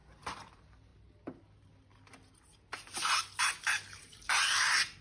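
Slime squelching and splatting as it is squeezed out and handled: a few short wet sounds, a quick cluster of them about two and a half seconds in, and a longer one near the end.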